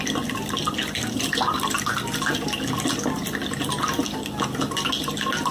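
A silicone whisk beating raw eggs and half-and-half in a glass bowl: wet slapping and sloshing of the liquid, with many small irregular clicks.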